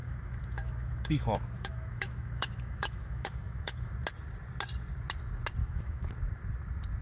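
A rusty steel rebar striking oyster shells clustered on a rock, a run of about nine sharp clinking strikes at two to three a second, starting about one and a half seconds in: knocking the oysters loose and open.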